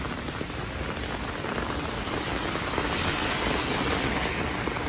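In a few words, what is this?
rain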